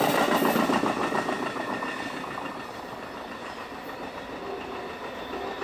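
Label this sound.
passenger train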